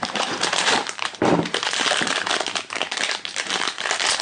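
A cardboard blind box being torn open by hand, then the foil bag inside crinkling and tearing as it is pulled open: a dense run of crackles and sharp clicks.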